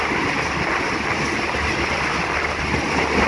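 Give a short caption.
Steady rush of wind and rumble of wheels on the rails, heard from the open door of a passenger coach of an express train running at speed.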